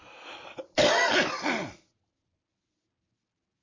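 A man clears his throat with a loud cough about a second in, after a faint breath.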